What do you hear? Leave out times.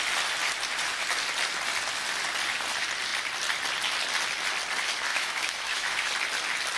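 A large hall audience clapping: sustained, steady applause from a standing crowd.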